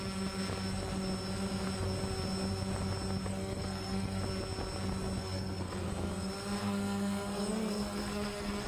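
Quadcopter drone's electric motors and propellers running with a steady multi-tone whine, heard from the camera mounted on the drone. The pitch wavers a little in the second half as the drone turns away and moves off.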